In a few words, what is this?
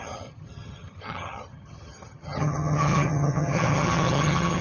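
train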